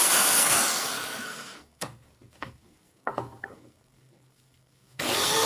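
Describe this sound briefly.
Drill press running, its motor whine dipping and recovering in pitch as the bit is fed into stacked plywood discs and eased off.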